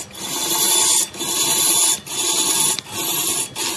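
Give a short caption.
Woodturning on a lathe: a tool or abrasive scraping the spinning wood with a hissing rasp. It comes in short stretches with frequent brief stops.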